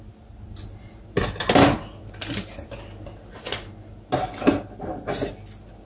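Kitchen scissors snipping at the tip of a plastic piping bag of custard and being set down on the counter, with the bag's plastic crinkling as it is handled. The sound is a run of short, sharp clicks, the loudest about one and a half seconds in.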